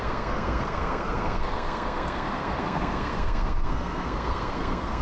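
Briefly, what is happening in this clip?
Wind buffeting the microphone.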